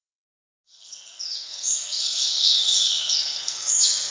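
Silence, then after about a second a high-pitched chorus of many birds chirping and trilling fades in and grows steadily louder.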